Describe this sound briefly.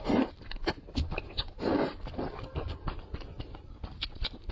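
Close-miked eating sounds: thick noodles in sauce being slurped, with wet chewing and lip smacks between.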